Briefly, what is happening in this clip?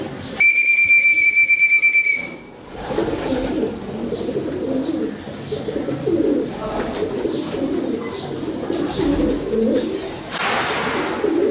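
Domestic pigeons cooing in a loft.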